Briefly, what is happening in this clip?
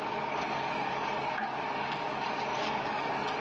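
Wheeled tractor driving a chain trencher: the diesel engine runs steadily under load over the rapid clatter of the digging chain cutting soil.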